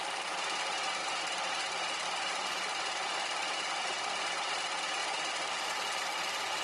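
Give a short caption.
Bridgeport milling machine running steadily, its cutter milling welded-up jaws of a Lovejoy jaw coupling back to shape, with an even, continuous machining noise.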